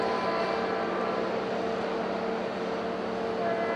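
Diesel locomotive horn sounding two chords of about a second each, near the start and near the end, over a steady noisy rumble with a constant hum.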